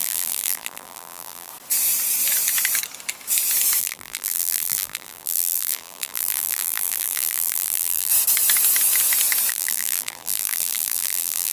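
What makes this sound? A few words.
spray paint can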